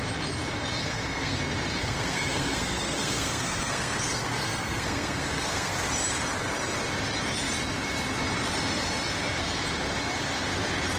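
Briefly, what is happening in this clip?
Double-stack intermodal container freight train rolling steadily past at a grade crossing, the wheels of the cars running over the rails.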